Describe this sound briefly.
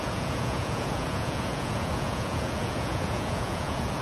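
Loud, steady rush of muddy floodwater pouring through an opened dam gate and down the spillway.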